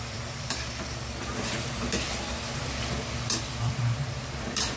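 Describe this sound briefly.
A metal spatula stirring and scraping chicken sisig in a steel wok over a steady sizzle of frying.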